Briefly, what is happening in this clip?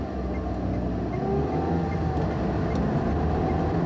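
A car driving on a wet road: steady engine and tyre noise.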